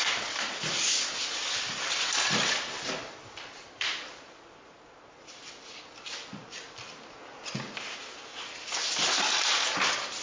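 Drywall taping: paper joint tape rustling and rubbing as it is pulled off the roll and pressed by hand onto wet joint compound, heard as a series of short scraping strokes. A quiet second or so falls about halfway through, and the loudest rub comes near the end.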